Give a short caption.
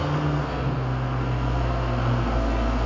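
Wheel loader's diesel engine running throughout.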